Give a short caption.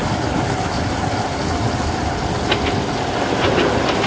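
Omi Railway 800 series two-car resistance-controlled electric train approaching and passing, with its motors humming and its wheels clicking over the rail joints.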